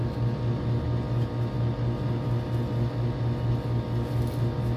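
Small air pump of an Omron upper-arm blood pressure monitor running, a steady low hum with a fast, even pulsing. The cuff is loose, so the pump keeps running without building pressure.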